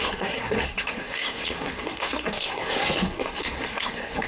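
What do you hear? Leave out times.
Close-miked eating sounds: chewing, lip smacks and many quick irregular clicks, with fingers working rice on metal plates.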